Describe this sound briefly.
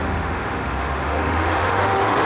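Car driving on a road: a steady low engine hum under tyre road noise.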